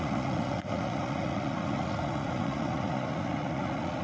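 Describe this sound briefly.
Sonalika DI-50 RX tractor's diesel engine running steadily under load as it ploughs through a flooded, muddy field.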